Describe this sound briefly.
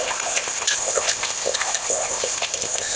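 Close mouth sounds of someone eating grilled fish: chewing and lip smacking, with small clicks as fingers pick the flesh off the fish. A steady high-pitched whine runs underneath.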